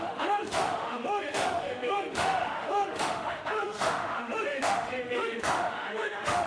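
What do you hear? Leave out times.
Crowd of men doing matam, striking their bare chests with open palms in unison.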